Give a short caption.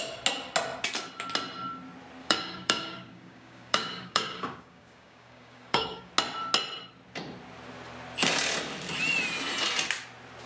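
Hammer blows on a rear brake drum, sharp metal strikes in quick groups, each ringing briefly.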